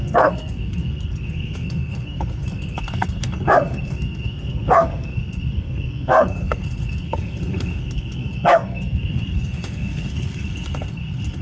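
A dog yaps about six times at irregular intervals, short sharp yaps that stand out loudly over a steady, high-pitched chorus of spring peepers peeping.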